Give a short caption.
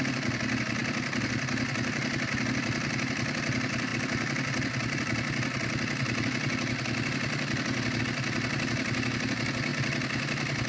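Ducati Monster S4RS's 998 cc Testastretta L-twin idling through Termignoni carbon silencers.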